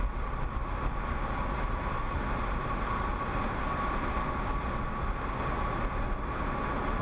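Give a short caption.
Road noise inside a car cabin at freeway speed: a steady low rumble of tyres and wind, with a faint steady high hum.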